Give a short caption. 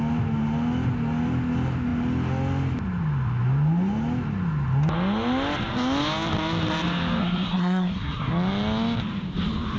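BMW E36 328i's straight-six engine revving up and down repeatedly while drifting, with tyres squealing.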